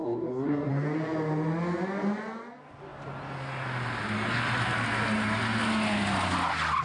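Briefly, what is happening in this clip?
Rally car engines revving hard, the pitch climbing and dropping as they accelerate and shift.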